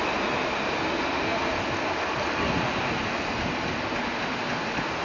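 Alstom Citadis electric tram running away along its track, a steady rail and running noise that slowly fades as it recedes.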